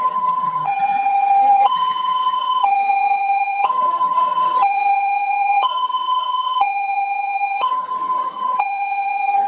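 Loud two-tone hi-lo siren, switching between a higher and a lower steady tone about once a second.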